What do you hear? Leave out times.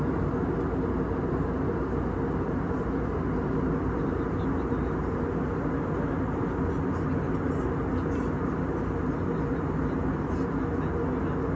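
Steady cabin noise of an airliner in flight, heard from inside the cabin: engine and airflow noise, even and unbroken, mostly low in pitch.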